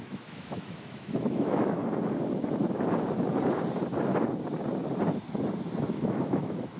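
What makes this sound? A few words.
wind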